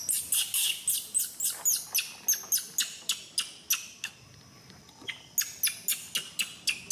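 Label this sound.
monkey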